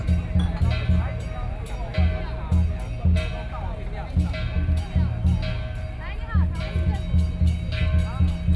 Taipei, Taiwan - Protest
Proposed by the masses are gathering in, Sony PCM D50 + Soundman OKM II
Taipei City, Taiwan, 18 August 2013